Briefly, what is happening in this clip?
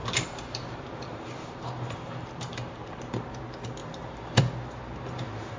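Light clicks and taps of tablet parts being handled: the mainboard and plastic frame knocking and pressing together on a silicone work mat.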